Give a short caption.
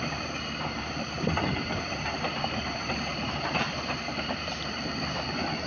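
Doosan DX225LCA crawler excavator travelling on its steel tracks: a dense, irregular clanking and clicking of track links over the steady running of its diesel engine.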